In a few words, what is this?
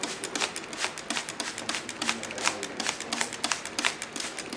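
clicking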